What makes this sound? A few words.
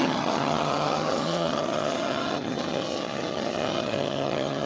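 motorcycle engine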